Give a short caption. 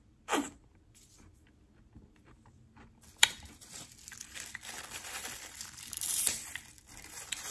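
Close-miked handling noises.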